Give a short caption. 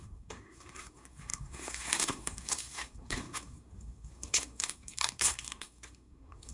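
Plastic wrapper of a Bakugan trading-card booster pack crinkling and tearing as it is ripped open by hand, in irregular bursts of rustles and short rips.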